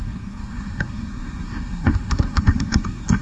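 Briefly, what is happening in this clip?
Typing on a computer keyboard: short, irregular runs of key clicks.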